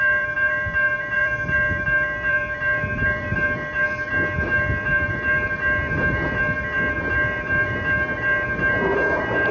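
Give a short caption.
Level-crossing warning bells ringing steadily.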